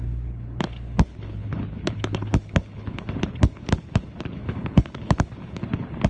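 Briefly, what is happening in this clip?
Aerial fireworks display: a dense, irregular string of sharp bangs and cracks from shells bursting overhead, over a constant low rumble.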